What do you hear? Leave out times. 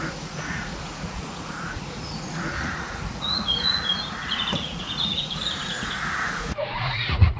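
Birds calling repeatedly by the water, with higher chirps over them.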